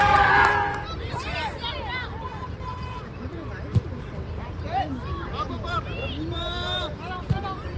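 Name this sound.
spectators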